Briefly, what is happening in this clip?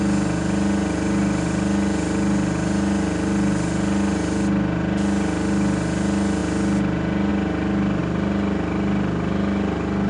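Small electric airbrush compressor running steadily, a motor hum with a slow regular pulse, with air hissing from the airbrush as the paint is sprayed.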